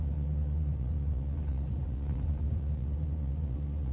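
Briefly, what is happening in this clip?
Engine and road noise of a moving vehicle heard from inside the cab: a steady low rumble with an even engine hum and no change in revs.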